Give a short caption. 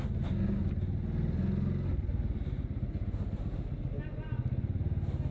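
Motorcycle engine running as the bike is ridden slowly, the sound holding steady.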